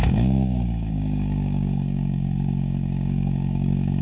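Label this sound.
car exhaust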